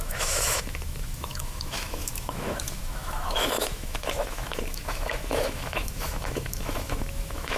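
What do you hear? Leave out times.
Close-up chewing and crunching of a mouthful of pho with raw bean sprouts and herbs, wet and crisp, with many short sharp clicks of chopsticks and a metal spoon against a glass bowl scattered throughout.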